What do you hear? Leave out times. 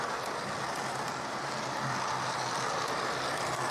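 Bachmann USA tank 0-4-0 model locomotive running steadily, its motor and wheels making a continuous whirring rumble with light ticks from the track, as it hauls a ten-coach train with ease at low controller power.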